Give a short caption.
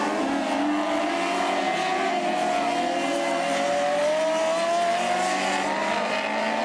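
Several open-wheel dirt-track race car engines running together, their pitches rising and falling as the cars go into and out of the turns.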